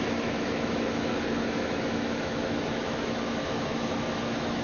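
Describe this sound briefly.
Machinery of a panko bread crumb production line running: a steady, loud hum and hiss of motors and conveyors, with several steady tones held throughout.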